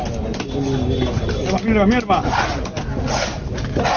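Voices talking, with a bird cooing in the background and a short hissing noise a little past halfway.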